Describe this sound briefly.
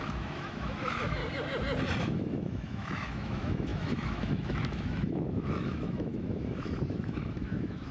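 Outdoor field ambience: a steady low rumble of wind on the microphone, with indistinct voices of people in the background.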